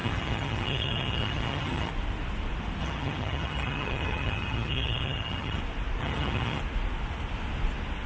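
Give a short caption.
Steady city traffic noise on a wet street, a constant low rumble with hiss.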